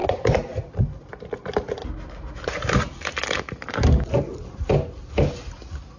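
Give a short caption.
Kitchen food-prep handling: plastic bag crinkling and irregular knocks and clatter of plastic containers on a cutting board and steel sink.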